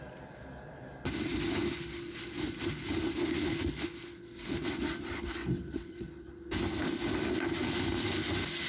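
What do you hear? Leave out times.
Liquid poured into a nonstick frying pan, splashing unevenly.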